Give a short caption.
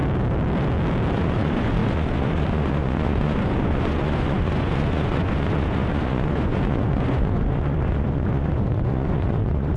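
Kawasaki KX250F dirt bike's four-stroke single-cylinder engine running hard while being ridden around a motocross track, heard from on the bike. It is loud, and its pitch rises and falls as the throttle opens and closes.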